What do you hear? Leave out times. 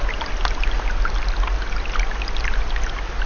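A stream running and babbling, with many small splashes, under a steady low rumble.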